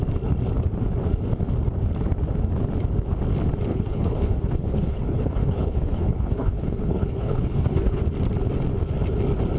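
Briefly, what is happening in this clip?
Steady wind rush on the camera microphone while cycling along a paved road, with low rumble from the bicycle tyres on the asphalt.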